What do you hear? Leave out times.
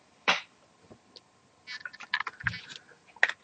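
Light clicks and taps of trading cards and a hard plastic card case being handled on a table.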